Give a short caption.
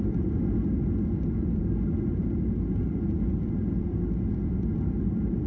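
Cabin rumble of a Boeing 737-900 on its landing rollout, spoilers up, heard from a window seat behind the wing.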